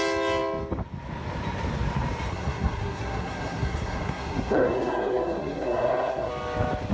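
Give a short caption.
Union Pacific unit dirt train, led by GE AC44CW diesel locomotives, passing close by. Its air horn sounds two long blasts.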